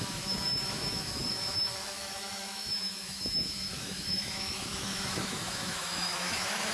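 TBS Discovery quadcopter's electric motors and propellers humming steadily as it descends and touches down on its own under the DJI Naza return-to-home failsafe after losing radio signal. The pitch of the hum shifts near the end as it settles on the ground.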